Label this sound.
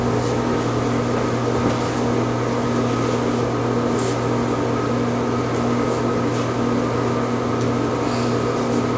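hum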